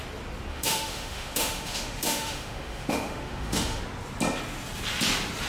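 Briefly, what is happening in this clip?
Steel striking steel rebar.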